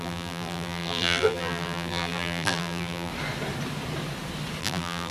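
Murmur and rustle of a large audience and standing graduates in an auditorium, under a steady low hum, with a brief hiss about a second in and a few sharp clicks near the end.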